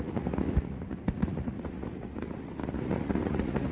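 Aerial fireworks bursting overhead: a sudden bang at the start, then a dense, fast run of sharp pops and crackles with several louder reports in the first second and a half.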